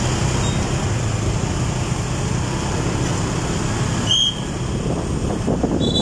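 Street traffic noise: a steady rumble of cars running past, with a few short high chirps over it.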